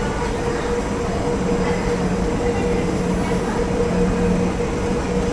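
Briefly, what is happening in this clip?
Kawasaki C151 MRT train standing at the platform, its onboard equipment giving a steady hum. A higher tone is held throughout and a lower tone comes and goes.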